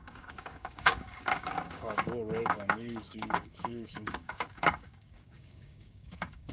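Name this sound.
plastic bag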